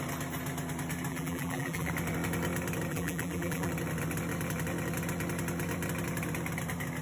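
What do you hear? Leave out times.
Yamaha RD350's air-cooled two-stroke parallel twin running.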